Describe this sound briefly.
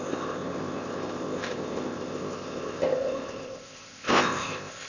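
Steam locomotive's steam-driven air pump working slowly.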